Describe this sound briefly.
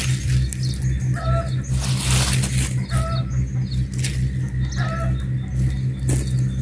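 Dry sticks and branches rustling and crackling as they are picked up and gathered.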